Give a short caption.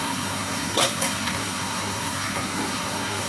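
Lentil pakoras deep-frying in hot oil in a kadai: a steady sizzle over a low hum.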